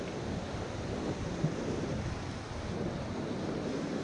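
Fast river water rushing steadily, an even noise of flowing current.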